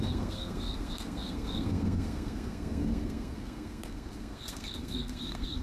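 Thunder rumbling and fading away over steady rain, with a cricket chirping about three times a second, pausing in the middle and starting again near the end. A couple of sharp pops from a crackling wood fire.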